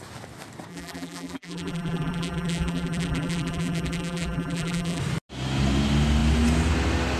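Road traffic in a jam of motorbikes and cars: engines running in a low rumble, breaking off for an instant twice. After the second break a steady low engine hum is the loudest sound.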